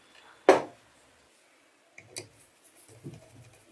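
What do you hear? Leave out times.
Sharp clicks and knocks of small parts being handled against a metal bench grinder motor housing.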